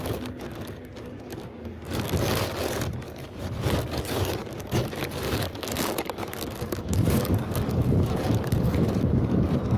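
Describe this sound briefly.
Wind buffeting the microphone of a phone carried aloft on a kite.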